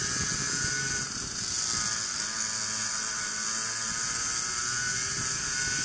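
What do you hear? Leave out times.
Racing kart engines running hard on track, their pitch rising along the straights and falling off into the corners.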